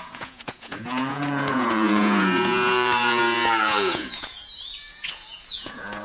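A cow mooing: one long, loud call of about three seconds, starting about half a second in.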